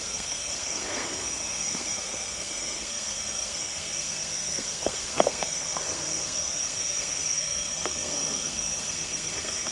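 Steady high-pitched chirring of crickets in an evening meadow, with a cluster of three or four sharp clicks about halfway through.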